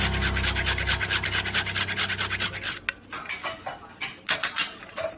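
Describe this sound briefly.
Whole nutmeg rubbed on a small handheld metal nutmeg grater.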